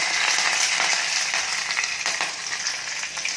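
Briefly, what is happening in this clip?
Hot oil sizzling in a kadai with mustard seeds, whole spices and freshly added curry leaves, a steady frying hiss broken by a few sharp pops and crackles.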